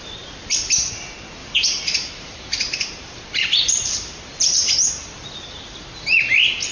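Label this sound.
chickadee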